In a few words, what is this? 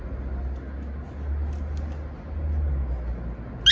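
cockatiel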